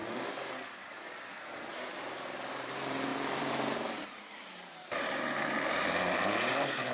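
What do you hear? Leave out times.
Turbocharged diesel semi trucks, a Kenworth among them, doing burnouts one after another: engines revving hard under load while the drive tyres spin.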